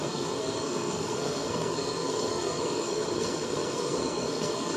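Gas stove burner running under a pot, a steady even hiss of the flame with no other events.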